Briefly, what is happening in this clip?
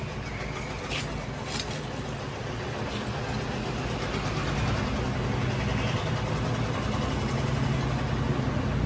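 Charcoal forge fire under forced air.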